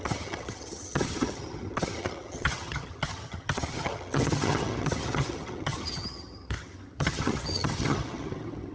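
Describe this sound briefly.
Consumer (1.4G) aerial fireworks firing in rapid succession: many sharp bangs of launches and bursts, with crackling, fizzing hiss between them.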